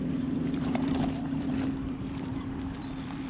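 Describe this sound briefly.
A kayak's motor humming steadily at one unchanging pitch as it drives through choppy water.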